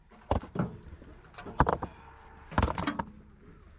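About five sharp knocks at uneven intervals over a low background hum.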